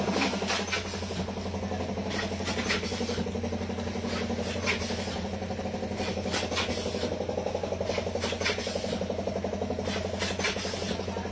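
Automatic snack-pouch packing machine running with a steady hum and a fast rattle, while plastic snack packets crinkle now and then as they are handled.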